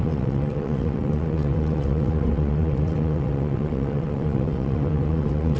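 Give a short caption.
Steady drone of an airliner cabin in flight, engines and rushing air, with a faint steady tone above it and a few light clicks.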